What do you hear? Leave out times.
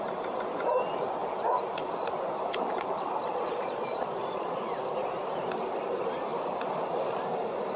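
Wild birds calling over a steady faint hiss of open-country background noise.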